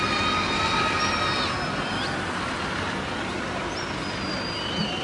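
Steady outdoor street noise from the road below: a low hum of vehicles, with faint long high tones over it.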